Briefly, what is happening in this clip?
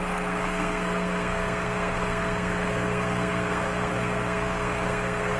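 Steady electrical hum and hiss, several fixed tones held unchanged throughout, with no other sounds.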